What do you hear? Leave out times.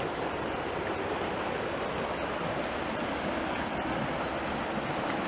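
Shallow river water flowing and rushing over stones, a steady noise.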